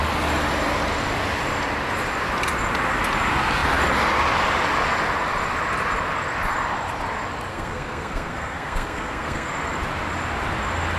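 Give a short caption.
Street traffic: cars passing one after another, each swelling and fading away, three clear passes, over a steady hum of traffic.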